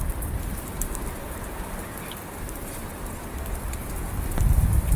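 Wind rumbling on the microphone outdoors in a snowstorm, easing off in the middle and picking up again near the end, with faint scattered ticks above it.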